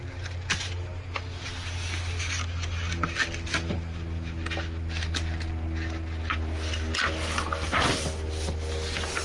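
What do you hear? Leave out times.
Paper pages of an instruction booklet being handled and turned: small crackles.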